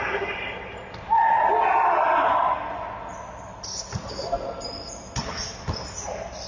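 Basketball in play in a sports hall: the ball thumps on the court a few times and sneakers squeak on the floor through the second half. A player's voice calls out loudly about a second in.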